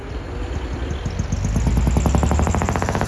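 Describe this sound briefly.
Large diesel trucks and a coach bus driving slowly past one after another, engines running. The sound changes abruptly several times.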